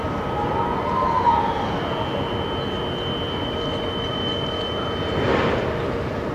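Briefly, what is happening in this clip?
Container gantry crane at work: a steady electric whine from its drives over a low machine rumble.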